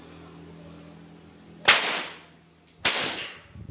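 Two loud cracks of a 2.5-metre pecut bopo, a Ponorogo cemeti whip, about a second apart, the first the louder, each ringing out briefly.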